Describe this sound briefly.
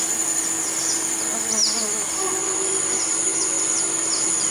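Steady high-pitched chorus of rainforest insects.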